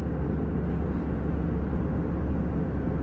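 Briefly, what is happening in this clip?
Airliner cabin noise of an Airbus A320-214 in cruise.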